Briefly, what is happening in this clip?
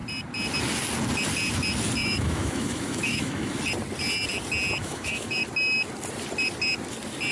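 Handheld metal-detecting pinpointer beeping in short, rapid bursts of one steady high tone, starting and stopping as its tip is worked through the dug soil and finds the target.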